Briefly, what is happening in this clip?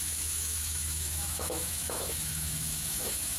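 Chillies, lemongrass and lime leaves sizzling in an aluminium wok while a metal spatula stirs them, scraping and clicking against the pan.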